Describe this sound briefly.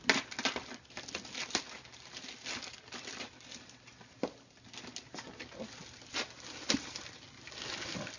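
Packing materials being handled in a cardboard shipping box of books: clear plastic wrapping and packing paper crinkling and rustling in irregular bursts, with sharp crackles.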